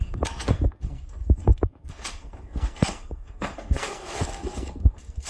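Cardboard packaging and clear plastic wrap being handled while a frying pan is unboxed: a quick run of sharp crackles and taps, with a longer crinkly rustle about three and a half seconds in and another near the end.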